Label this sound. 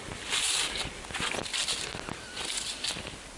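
footsteps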